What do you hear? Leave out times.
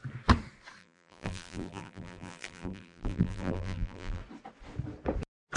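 Close handling noise of hands moving gear.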